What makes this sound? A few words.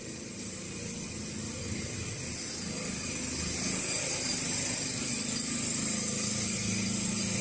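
scooter engine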